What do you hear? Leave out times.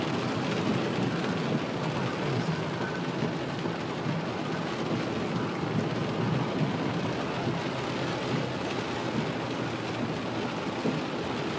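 Heavy rain pelting a car's roof and windshield, heard from inside the cabin as a steady, dense hiss.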